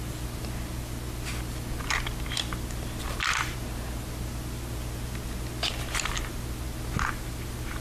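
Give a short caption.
Wooden puzzle box being handled and turned over in the hands: scattered faint clicks, taps and scrapes of its wooden parts.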